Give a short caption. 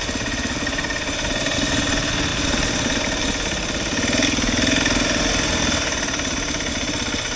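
Quad bike engine running at low, steady throttle on a dirt track.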